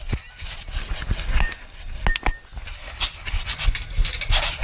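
A few sharp knocks or cracks, one about one and a half seconds in and a quick pair a little later, each with a brief high ring after it, over low rustling of gear.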